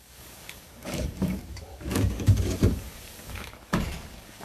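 Clunks, knocks and scraping as a rusted old cast iron drain pipe is handled and shifted among broken floorboards and debris, with a sharp knock near the end.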